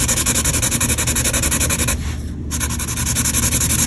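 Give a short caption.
Sharpie Fine Point felt-tip marker colouring in on paper, its tip scratching in quick repeated strokes with short breaks as it lifts.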